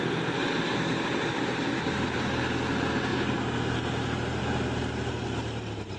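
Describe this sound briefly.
Sonalika DI 50 tractor's diesel engine working steadily under load as its rotavator churns through a flooded paddy field.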